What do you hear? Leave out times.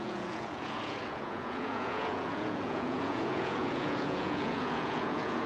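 Several winged sprint cars racing on a dirt oval, their V8 engines rising and falling in pitch as they accelerate down the straights and lift for the turns.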